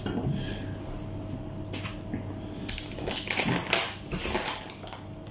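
A plastic-packed tackle item dropping into a cardboard box with a short knock, then plastic packets crinkling and rustling in short bursts from about three seconds in as more tackle is handled.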